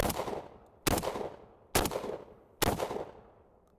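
Emperor Arms Mogul Ultra gas-operated semi-automatic 12-gauge shotgun firing 00 buckshot: four shots in quick succession, a little under a second apart, each with a short echo dying away. The gun cycles every shell without a stoppage.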